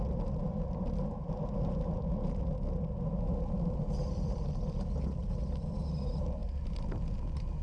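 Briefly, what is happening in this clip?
Steady low rumble of wind and rolling noise from a bicycle ridden at race speed over off-road ground, heard through a ride-along camera's microphone.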